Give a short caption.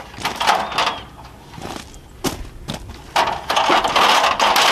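Hammer knocks on framing lumber: irregular runs of sharp blows driving and setting nails in a wooden beam.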